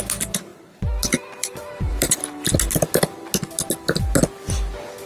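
Typing on a computer keyboard: a quick run of keystrokes, a short pause, then more scattered key clicks while an email address is entered. The typing stops shortly before the end.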